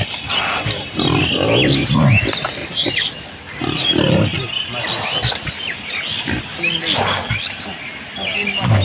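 A herd of pigs grunting, in loud low grunts that come in bunches a few seconds apart, with short high chirps going on throughout.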